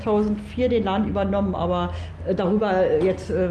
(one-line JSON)
{"title": "Wollankstraße, Soldiner Kiez, Berlin, Deutschland - Wollankstraße 60, Berlin - At the flower shop next to St. Elisabeth cemetery II", "date": "2012-11-10 11:50:00", "description": "Wollankstraße - Im Blumenladen neben dem Eingang zum Sankt-Elisabeth-Kirchhof II.", "latitude": "52.56", "longitude": "13.39", "altitude": "43", "timezone": "Europe/Berlin"}